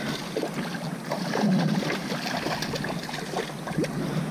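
Water splashing and sloshing as a small hooked snook is reeled in close on a spinning rod: a run of irregular light splashes and clicks, loudest about one and a half seconds in.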